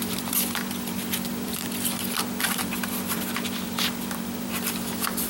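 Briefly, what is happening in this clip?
Packaged tea bags rustling and clicking as they are handled and set upright in a ceramic dish: many small sharp ticks throughout, with a couple of longer crinkles, over a steady low hum.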